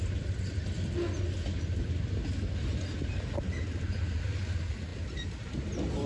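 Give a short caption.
Freight train of covered hopper cars rolling past at low speed: a steady low rumble of wheels on rail, with repeated clicks and knocks from the trucks.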